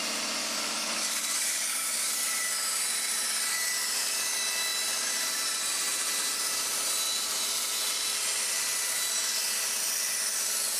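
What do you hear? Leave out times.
Power saw running and cutting excess off a molded plastic orthotic shell, a steady loud machine noise with a constant motor tone.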